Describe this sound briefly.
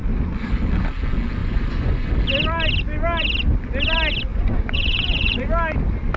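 Wind buffeting the microphone over a steady low road rumble as wheels roll along asphalt at race speed.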